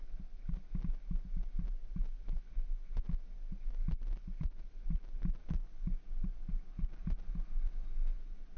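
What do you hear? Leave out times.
Mountain bike riding over a rough rocky gravel trail, heard through a mounted action camera: irregular knocks and rattles from the jolts over a steady low rumble.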